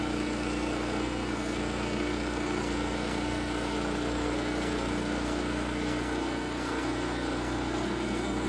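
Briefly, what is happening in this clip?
Sawmill's gas engine running at a steady speed.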